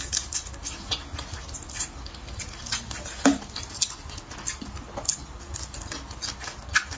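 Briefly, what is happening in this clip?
Close-miked eating sounds: a steady patter of wet clicks and smacks from chewing and biting braised meat.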